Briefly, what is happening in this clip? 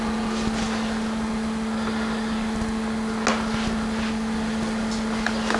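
Steady electrical hum with a few sharp clicks.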